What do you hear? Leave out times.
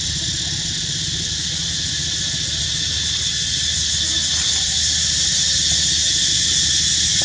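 Steady, high-pitched insect chorus buzzing without a break in the forest.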